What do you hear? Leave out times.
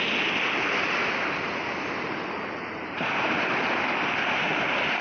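Small waves breaking and washing up over a sandy shore.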